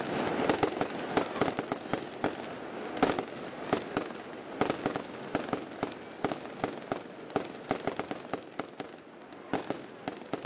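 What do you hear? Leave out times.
Fireworks display: a continuous barrage of sharp bangs and crackling as rockets and fountains go off.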